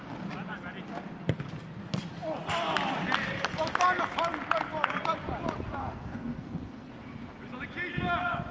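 Footballers shouting and yelling over one another on the pitch for a few seconds around a goal-mouth chance, with sharp thuds of the ball being struck. One thud comes about one and a half seconds in. More shouts follow near the end.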